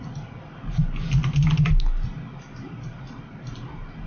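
Keys tapped on a computer keyboard, a string of short clicks as a search word is typed into a software search field, with a low, muffled sound about a second in.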